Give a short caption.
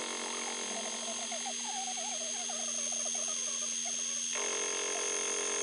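Milling machine running steadily as it cuts the steering arms, machining them flat and drilling their ends, with a wavering squeal from the cut.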